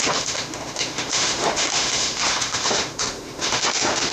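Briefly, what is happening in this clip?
Foil trading-card pack wrappers and cellophane crinkling as packs are handled and opened, with many quick, light clicks and taps of packs and cards.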